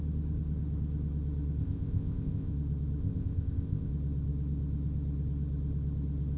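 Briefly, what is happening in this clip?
Lexus IS F's 5.0-litre V8 idling steadily after a cold start, heard at the tailpipes through a custom valved exhaust with no resonators.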